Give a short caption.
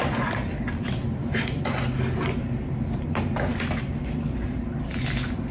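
Crunching and chewing of hard-shell tacos close to the microphone: scattered sharp, crisp crunches, over a steady low hum.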